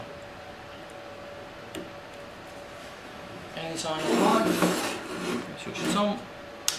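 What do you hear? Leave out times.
Bench handling noise: a crimped spade connector pushed onto a lead-acid battery terminal.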